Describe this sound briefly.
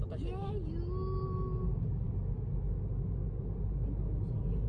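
Steady low rumble of road and engine noise inside a moving car's cabin.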